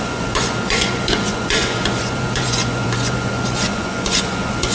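Scattered light clicks and taps of kitchen utensils against dishes, about a dozen in all and irregularly spaced, over a faint steady hum.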